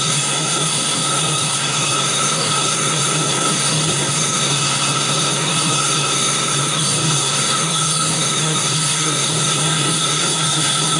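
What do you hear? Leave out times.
CNC wood lathe cutting a baseball bat blank with a spinning saw blade instead of carbide cutters: a steady motor hum and whine under a dense hiss of wood being cut away.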